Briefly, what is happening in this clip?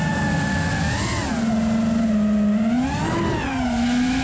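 Five-inch FPV quadcopter's brushless motors (Flywoo 2306, 2450 kV, on 5S) whining through the props over a rush of wind noise.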